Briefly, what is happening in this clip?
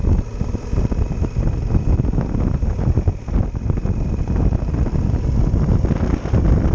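Motorcycle riding along at road speed, its engine under heavy wind buffeting on the microphone.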